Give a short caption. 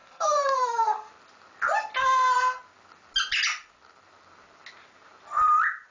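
African grey parrot calling in bursts with short pauses between.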